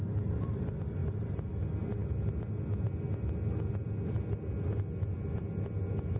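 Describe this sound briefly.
Cabin noise of a Boeing 737-800 on its takeoff roll, its CFM56-7B engines at takeoff thrust. There is a steady low rumble and several steady whining tones from the engines, with frequent light knocks from the landing gear rolling over the runway.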